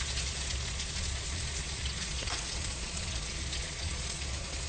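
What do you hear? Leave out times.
Sliced shallots, dried red chillies and curry leaves sizzling steadily in hot coconut oil in a kadai.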